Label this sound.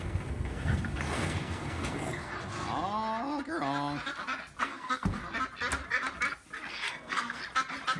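duck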